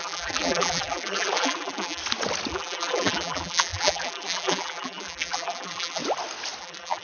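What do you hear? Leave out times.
Shallow river water splashing and sloshing as someone wades through it and a cast net is drawn through the water, with many small sharp splashes.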